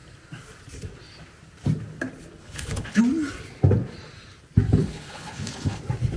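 Someone climbing a vertical wooden ladder through a hatch: about half a dozen irregular wooden knocks and thuds as hands and feet land on the rungs and boards, with a brief murmur of voice in the middle.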